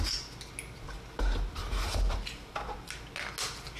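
Small plastic parts of a vape pod kit being handled: a series of light clicks and taps, with a louder knock about one and a half seconds in.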